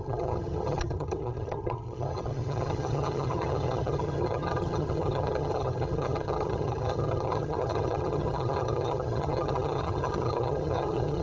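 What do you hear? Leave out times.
Steady wind and tyre-on-road noise on a handlebar-mounted camera's microphone while a bicycle is ridden along a paved street.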